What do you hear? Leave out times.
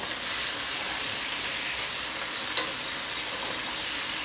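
Chicken pieces and onions sizzling in olive oil in a pot, with a wooden spoon stirring them and knocking against the pot a few times.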